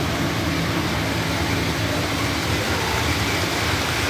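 Steady low rumble and hiss of a model railway hall, with model trains running on the layout.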